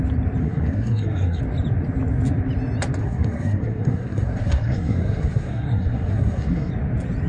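Wind buffeting the microphone in a dense low rumble, with faint chirping bird calls scattered through it. A low steady hum fades out about three seconds in, and there are a couple of sharp clicks.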